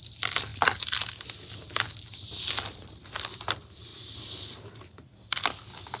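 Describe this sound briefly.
Dry white powder poured and shaken over a basin of grey blocks.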